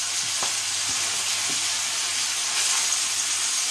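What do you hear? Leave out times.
Chicken and vegetables sizzling in a stainless steel pan as they fry, stirred now and then with a wooden spoon that knocks lightly against the pan.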